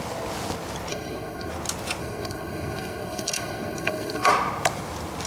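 Small metal clicks from a hand tool working at a CAT C15's front crankshaft seal while the seal is being pried loose, with one sharp metallic clack that rings briefly about four seconds in and a smaller click just after.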